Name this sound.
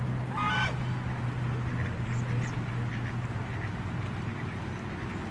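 waterfowl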